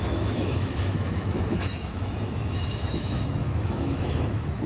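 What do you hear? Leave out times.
Double-stack intermodal freight cars rolling past on curved track: a steady low rumble of wheels on rail.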